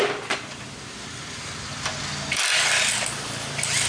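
Cordless drill/driver running in short bursts on a bolt of a small crusher's bearing block, the longest burst a little over halfway through, with a couple of sharp metal clicks near the start and a steady low hum underneath.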